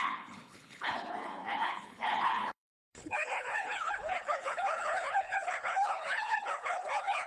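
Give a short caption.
Dogs barking and yelping in a scuffle.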